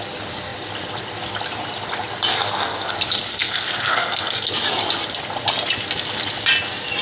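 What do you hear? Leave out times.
Hot oil sizzling and crackling in a kadhai as a stuffed onion kachori fries on high flame.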